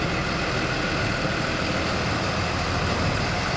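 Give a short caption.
Delivery truck engine running as the truck manoeuvres to turn around in a driveway.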